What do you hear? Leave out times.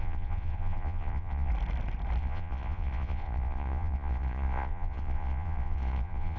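Wind rumbling steadily on a bike-mounted GoPro's microphone as a mountain bike rolls along a gravel road.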